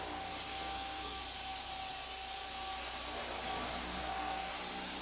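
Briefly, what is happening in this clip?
Heli-Max Axe CP collective-pitch RC helicopter hovering: a steady, high whine from its electric motor and gears, with the hum of the spinning rotor, holding an even pitch.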